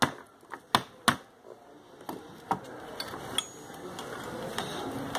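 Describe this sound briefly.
Sharp taps and clicks of hand tools working rattan cane against a wooden chair-seat frame while a cane strand is pulled tight and fixed.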